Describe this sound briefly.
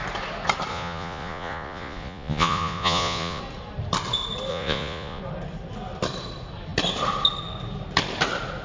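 Pickleball paddles hitting a plastic ball over and over in irregular rallies, a string of sharp pops through the whole stretch, heard in a gymnasium along with the voices of players and onlookers.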